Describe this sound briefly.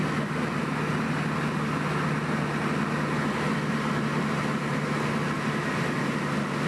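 Cabin noise of a single-engine high-wing light aircraft in cruise flight: the piston engine and propeller make a loud, steady drone with a constant low hum, unchanged throughout.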